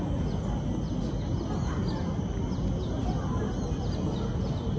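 Birds chirping in the trees, a busy run of short, quickly falling high notes repeating throughout, over a steady low background rumble with faint distant voices.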